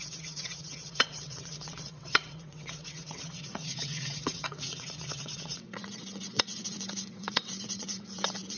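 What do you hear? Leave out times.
Angle grinder with a sanding disc whining as it sands a metal motor cover.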